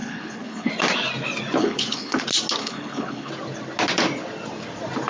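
Scattered light clicks and knocks of a brass valve and PVC pipe being handled and set down on a board: a few single knocks, a quick cluster about two to nearly three seconds in, and a pair near four seconds in.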